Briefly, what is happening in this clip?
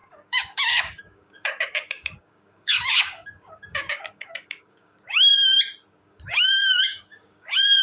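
Indian ringneck parakeet calling: a run of short harsh squawks and clicks.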